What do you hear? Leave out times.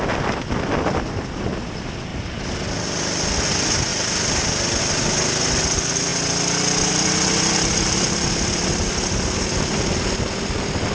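Racing kart's engine heard onboard, running hard around the circuit with heavy rushing noise.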